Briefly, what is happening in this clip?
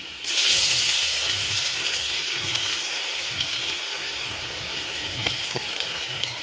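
Bottle-gourd vadai batter dropped into hot oil in a frying pan.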